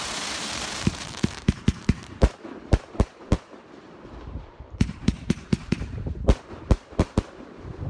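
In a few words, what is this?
firework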